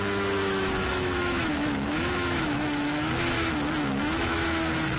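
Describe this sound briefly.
Racing sidecar's engine at race pace, heard onboard.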